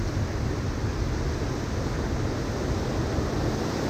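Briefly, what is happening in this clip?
Ocean surf breaking steadily on a sandy beach, with wind buffeting the microphone in a low rumble.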